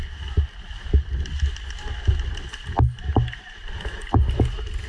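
Footsteps: irregular low thumps, several in quick pairs, a few sharper knocks among them. A faint steady high hum sits behind them.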